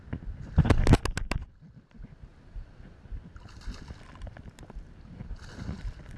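A hooked summer flounder (fluke) splashing at the water's surface as it is played in on a fly line. The loudest run of sharp splashes comes about half a second in, with lighter sloshing later.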